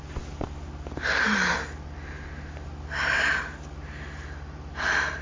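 A woman breathing heavily in pain: three audible breaths or gasps about two seconds apart, the first with a brief voiced catch. The breathing comes over a low, steady hum.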